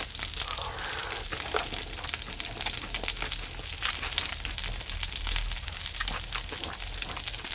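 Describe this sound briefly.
Mackerel fillets sizzling in oil on a hot electric grill pan: a steady frying hiss with many small crackles and pops.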